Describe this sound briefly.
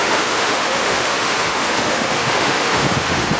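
Heavy rain pouring down, a steady hiss of water falling on pavement and awnings.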